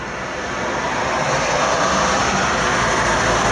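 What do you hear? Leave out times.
Road traffic passing: the rushing tyre noise of vehicles swells and fades several times.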